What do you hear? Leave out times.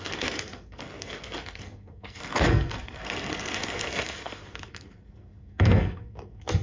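Plastic bag crinkling and packing being handled as a bench oscilloscope is unwrapped.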